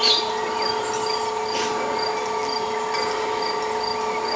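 A cricket chirping steadily, short high chirps about twice a second, with a brief bird chirp right at the start.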